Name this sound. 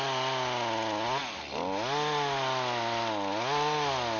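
chainsaw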